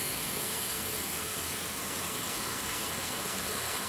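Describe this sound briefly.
Oxy-fuel cutting torch on a Victor pattern-tracing machine cutting through 5/8-inch steel plate: a steady hiss of the cutting-oxygen jet blowing molten metal out through the kerf.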